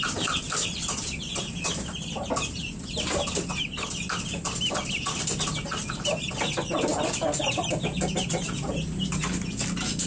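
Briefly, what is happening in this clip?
Chickens clucking as they move about the coop, with a steady scatter of short taps and an occasional flutter of wings.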